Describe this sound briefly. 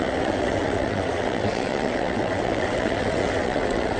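Steady rush of a river running over rocks.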